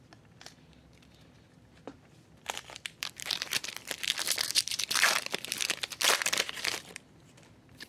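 Plastic wrapper of a pack of baseball cards crinkling loudly as it is handled and torn open, after a few light taps of cards being handled.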